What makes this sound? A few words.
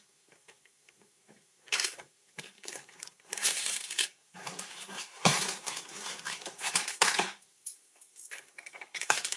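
coins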